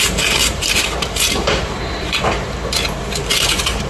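Small red radish being grated on a stainless-steel grater: short rasping strokes, quick and close together for the first couple of seconds, then a few scattered strokes.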